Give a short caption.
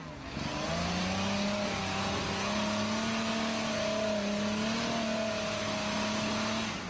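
Rock buggy's engine revving hard under load as it climbs a rock ledge: the revs jump up from idle, are held high with two brief lifts off the throttle.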